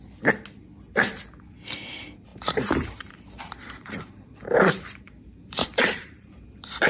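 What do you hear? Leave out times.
A French bulldog puppy giving short barks, about eight in all at uneven gaps, a few of them sharper and louder than the rest.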